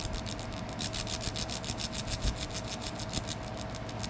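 Laser engraver running an engraving pass: a rhythmic rasping buzz that pulses about ten times a second, over a steady tone.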